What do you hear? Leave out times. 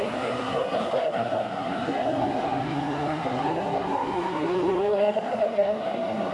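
A JR Kyushu 813 series electric train's inverter-driven traction motors whining as it pulls away, the pitch rising step by step as it gathers speed.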